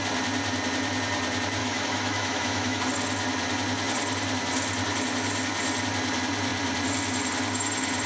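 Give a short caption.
Small milling machine running.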